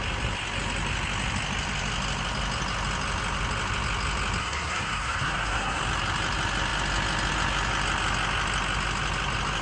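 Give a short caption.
Ford 6.0 Power Stroke V8 turbo-diesel idling steadily, a low even drone.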